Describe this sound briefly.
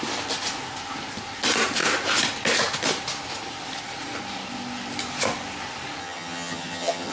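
Tarot cards being shuffled and laid down on a table: scattered sharp clicks and taps, some in quick clusters, from the cards' edges snapping and slapping together.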